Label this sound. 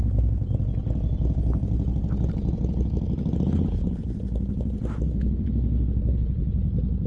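motorcycle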